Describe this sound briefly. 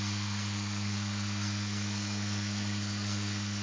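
Steady in-flight drone of a C-27J Spartan's two Rolls-Royce AE2100 turboprops and six-blade propellers, heard from inside the aircraft in cruise.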